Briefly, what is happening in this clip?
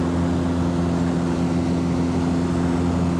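Piston engine and propeller of a high-wing light aircraft droning steadily in flight, heard from inside the cabin: a loud, even hum made of several steady low tones over a rushing noise, with no change in pitch.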